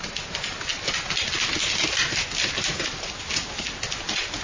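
Puppies' claws clicking and pattering on a hard floor as they scamper about: quick, irregular light ticks, busiest from about half a second in to two and a half seconds in.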